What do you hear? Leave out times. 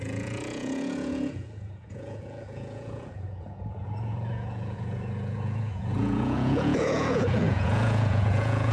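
ATV (quad bike) engine idling.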